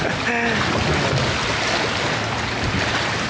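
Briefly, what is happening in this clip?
Wind and water rushing steadily past a sailing catamaran's hulls under sail, its engine shut off.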